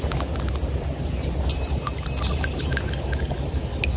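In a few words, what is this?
insect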